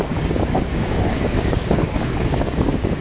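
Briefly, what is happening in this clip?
Wind buffeting the microphone over the steady noise of motorcycle and car traffic on the road.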